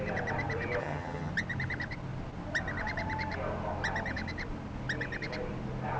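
Yellow-sided green-cheeked conure chick giving soft, quick chirps in short runs of four to six notes, several times over, from a just-fed chick settling toward sleep.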